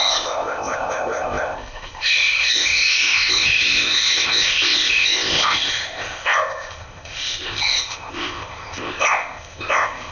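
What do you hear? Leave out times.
Hybrid wild boar piglets squealing as they are handled and put into a wire-mesh cage.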